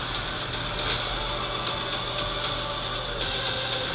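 Low, steady hiss with a faint electrical hum: room tone from the microphone, with no distinct sound event.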